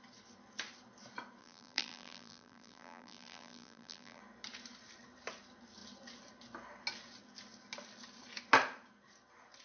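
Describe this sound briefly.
A metal spoon stirring a thick mashed-potato-and-rice batter in a glass bowl.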